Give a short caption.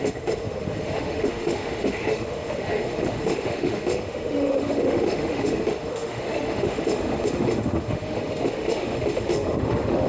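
Indian Railways passenger coaches running past close by, their wheels clattering over rail joints in a steady rhythm of loud clicks.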